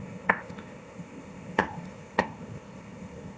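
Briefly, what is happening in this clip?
Wooden spatula knocking and scraping against a non-stick frying pan while stirring sliced onions in a little ghee.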